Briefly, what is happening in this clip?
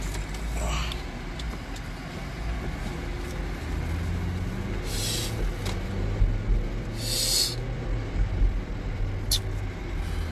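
Road noise inside a moving car: a steady low rumble of engine and tyres.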